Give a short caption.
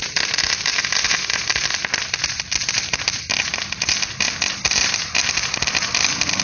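Little Shark crackle-bomb ground firework crackling steadily, a dense, unbroken stream of small sharp pops as it spits sparks.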